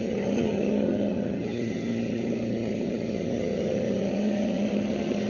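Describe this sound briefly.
ATV engine running as the quad is ridden along a dirt trail, its pitch rising and falling again and again with the throttle.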